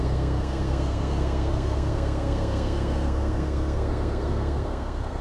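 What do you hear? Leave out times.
TVS Raider 125 motorcycle's single-cylinder engine running on the move, under a steady low rumble of engine and wind.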